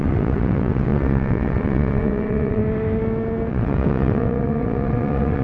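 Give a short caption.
Motorcycle at highway speed, recorded on the bike.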